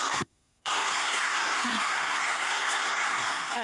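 Audience applauding: a steady patter of many hands clapping. It is broken by a short gap of total silence about half a second in.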